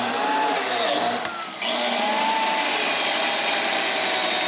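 Biscuit joiner (plate joiner) running as it cuts biscuit slots in the cabinet parts: a steady motor whine that rises and falls in pitch, with a brief drop a little under two seconds in before it runs on.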